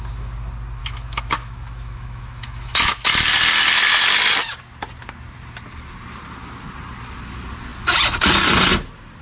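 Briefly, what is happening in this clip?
A power tool run in short bursts during wood framing repair.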